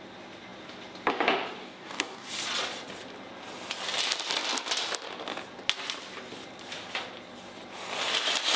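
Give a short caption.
Pepernoten, small hard spiced cookies, sliding and rattling off metal baking trays into a cardboard box, in repeated bursts of clattering and scraping with sharp clicks as the trays are handled.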